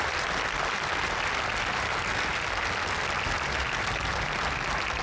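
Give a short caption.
A large crowd applauding.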